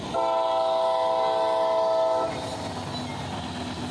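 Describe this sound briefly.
Diesel freight locomotive sounding its air horn at a grade crossing.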